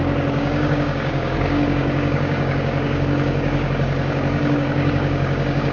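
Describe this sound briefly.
Diesel engine of a track-converted Bad Boy zero-turn mower running steadily at idle while the machine drives and turns at idle speed.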